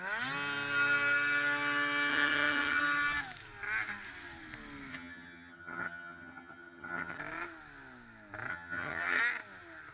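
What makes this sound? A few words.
snowmobile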